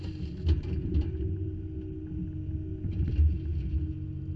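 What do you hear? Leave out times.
Kubota U25-3 mini excavator's diesel engine and hydraulics running steadily under load while its grading bucket drags and scrapes through Type 1 crushed stone, with a few sharp clunks from the bucket and stone.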